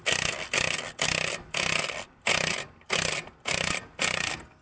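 Cordless impact driver run in short bursts, about two a second, turning a rusted scissor jack's screw to press a wood block down on a tractor turf tire and break the bead from the rim. The bursts stop shortly before the end.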